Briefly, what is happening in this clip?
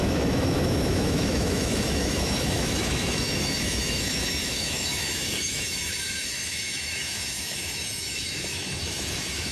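Freight train cars rolling past close by, a loud steady rumble of wheels on rail.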